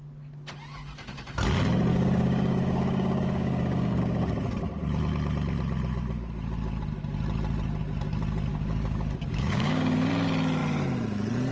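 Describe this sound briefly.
Gumpert Apollo Sport's twin-turbo V8 cold-starting.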